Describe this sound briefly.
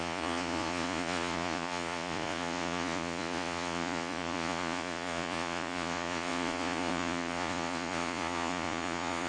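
MTR East Rail MLR electric multiple unit pulling out of the platform and gathering speed, with steady wheel and rolling noise.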